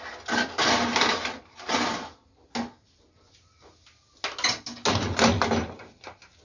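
Round aluminium baking pan scraped out over an electric countertop oven's wire rack, then set down with a clatter on a gas stove's metal grates, with single sharp knocks in between.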